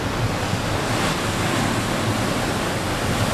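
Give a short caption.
Steady roar of heavy ocean surf, mixed with wind rumbling on the microphone.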